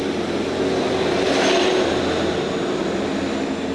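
Street traffic: a motor vehicle engine running close by, with a swell as a vehicle passes about two seconds in, then easing off.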